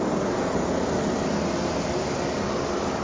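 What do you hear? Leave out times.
Racing kart engines running at a distance as a steady drone.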